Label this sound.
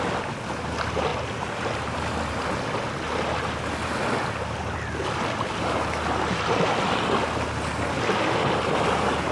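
waves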